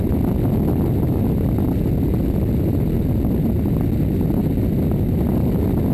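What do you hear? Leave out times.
Aircraft in flight: a steady, loud rush of wind and engine noise, picked up by a camera mounted outside on the plane's belly.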